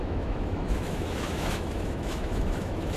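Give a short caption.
Irregular rustling swishes of cloth being handled, over a steady low rumble.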